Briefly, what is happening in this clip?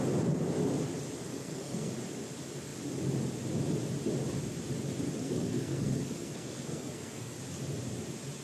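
Heavy rain falling steadily.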